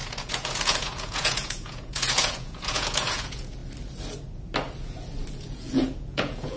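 The thick plastic cover of a diamond painting canvas crinkling and swishing under a smoothing tool, in a series of strokes, as the canvas is pressed flat.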